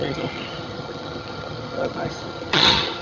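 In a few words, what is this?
engine housing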